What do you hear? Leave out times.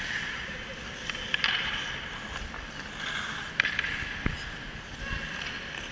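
Ice skates scraping and gliding on rink ice, with scattered sharp clacks of hockey sticks hitting the puck and the ice.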